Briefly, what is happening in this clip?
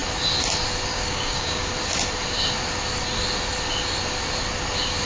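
Computer mouse clicks.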